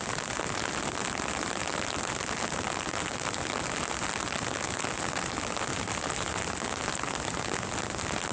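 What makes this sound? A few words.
rain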